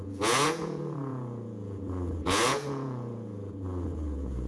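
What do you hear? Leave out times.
Mitsubishi Xpander's 1.5-litre four-cylinder engine revved in quick throttle blips through an aftermarket stainless full-system exhaust with a remote-controlled valve.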